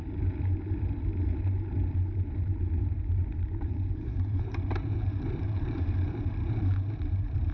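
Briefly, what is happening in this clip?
Steady low rumble of wind and road noise on a bicycle-mounted action camera's microphone as a road bike rides along.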